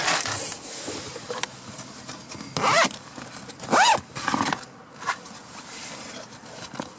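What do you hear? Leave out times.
Zip on the canvas pop-top roof's window flap being pulled along in several separate quick pulls, each a short rasp.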